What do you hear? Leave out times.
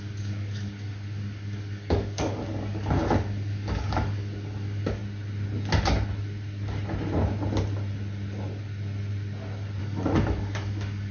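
Raw crabs being cut and cleaned at a stainless steel sink: scattered knocks and clicks of a knife and crab shells on a plastic cutting board.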